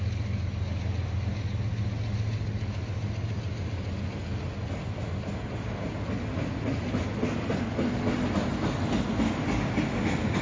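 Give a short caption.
Autorack freight cars rolling slowly past close by, their steel wheels rumbling on the rails.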